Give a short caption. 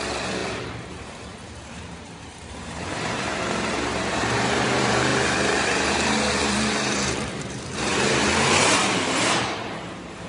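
Monster truck engine revving hard in repeated swells.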